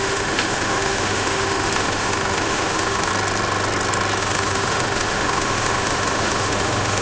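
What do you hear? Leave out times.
16mm film projector running: a steady mechanical whir over a low hum.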